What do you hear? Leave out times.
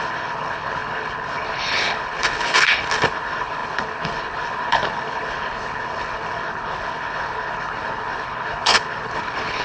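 A few light, sharp clicks and taps of small plastic parts, thin plastic strips and a plexiglass square jig, being set down and pressed into place on a work surface.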